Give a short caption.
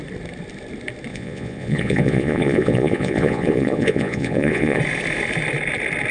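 Scuba regulator breathing heard underwater.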